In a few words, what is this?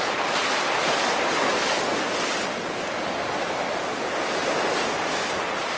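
ocean waves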